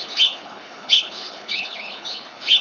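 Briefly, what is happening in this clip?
Small songbirds chirping.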